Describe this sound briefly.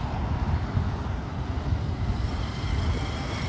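Boeing 737 MAX 8 airliner on approach, its CFM LEAP-1B engines a steady broad rumble over street traffic.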